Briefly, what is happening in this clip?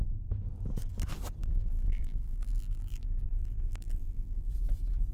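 Low, steady cabin rumble of a Chevrolet SS's 6.2-litre V8 and tyres while it rolls at low speed.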